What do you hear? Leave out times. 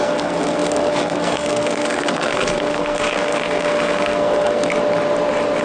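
Knife blade slicing and scraping along a raw bluefin tuna loin, with many small clicks, over a steady background hum.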